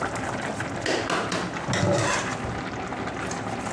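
Kitchen utensils clattering against a stainless steel cooking pot: three sharp clicks about a second in, then a short scraping clatter.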